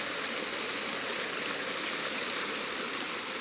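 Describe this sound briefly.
Water of a backyard pondless waterfall and stream splashing and trickling over rocks in a steady, unbroken rush.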